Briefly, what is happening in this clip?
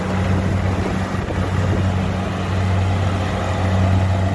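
Kubota DC70 Plus combine harvester's diesel engine and threshing machinery running while it cuts rice: a steady low engine hum under a rushing mechanical noise.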